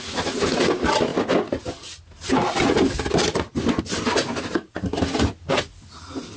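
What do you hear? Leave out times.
Cardboard box and packaging being handled and opened by hand: flaps scraping and folding, paper and wrapping rustling, with many small knocks and taps.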